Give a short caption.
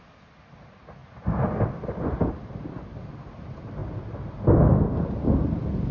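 Thunder.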